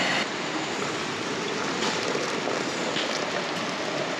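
Steady, even hiss of outdoor background noise with a few faint ticks; it drops a little in level about half a second in.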